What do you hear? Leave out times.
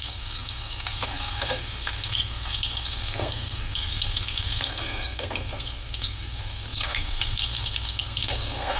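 Hot mustard oil sizzling in an aluminium kadhai as fried potato cubes are lifted out: a steady hiss with scattered clicks and scrapes of a perforated slotted spoon against the pan.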